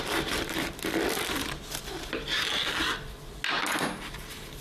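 Serrated bread knife sawing through the crisp crust of a freshly baked ciabatta on a wooden cutting board, a quick run of rasping strokes for about the first two seconds. A couple of sharp knocks follow later, as the knife is put down.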